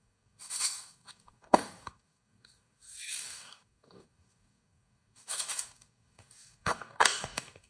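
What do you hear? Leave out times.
Hands handling small plastic toys, cases and packaging of slime add-ins: a string of separate crinkling, rustling and clicking noises, each brief, with quiet gaps between.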